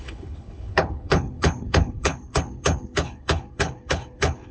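Hammer blows on a metal tool held against a stuck rear suspension bolt, driving it out. The strikes are evenly spaced, about three a second, start about a second in, and each rings briefly like metal.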